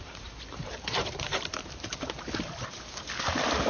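A dog splashing as it swims in pond water: scattered small splashes and paddling sounds, then a louder rush of splashing about three seconds in.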